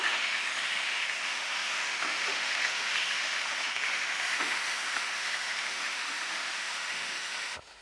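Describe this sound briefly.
Hilsa fish steaks sizzling loudly as they fry in hot oil in a frying pan.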